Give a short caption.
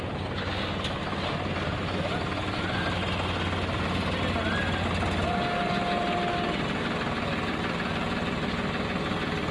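A vehicle engine idling with a steady low hum, under continuous crowd chatter.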